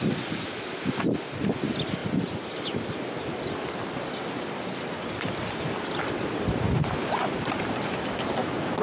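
Irregular metal knocks and clanks from a rail draisine's hand-worked lever mechanism being operated. The loudest knock comes about a second in, and a quick run of knocks comes near the end, over a steady outdoor noise bed.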